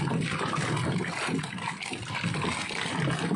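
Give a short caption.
Water splashing and churning, with continuous irregular splashes from a netted catch of fish being scooped up.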